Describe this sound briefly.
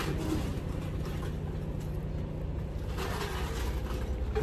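A steady low engine rumble, typical of an idling truck, under intermittent knocks and clatter as stainless-steel counter units are handled off the trailer.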